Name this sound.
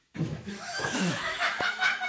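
cat impact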